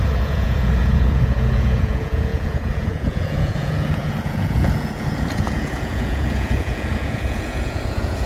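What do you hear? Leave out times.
Diesel engines of a tracked excavator and a farm tractor running steadily while the excavator digs wet sediment and loads it into a tipping trailer; the engine note shifts up and down as the excavator works, with a couple of short knocks.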